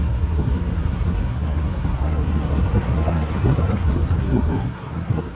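Wind buffeting the microphone: a loud, ragged low rumble that eases a little near the end.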